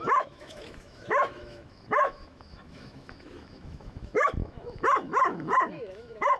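A dog barking in short single barks, spaced out at first, then a quicker run of barks from about four seconds in. The sound cuts off suddenly near the end.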